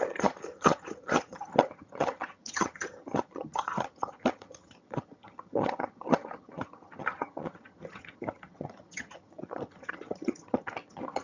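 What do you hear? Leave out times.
Close-miked eating.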